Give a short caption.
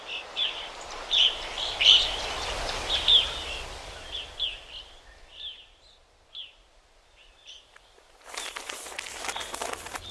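Nature soundscape: birds chirping over a rush of wind that swells and fades.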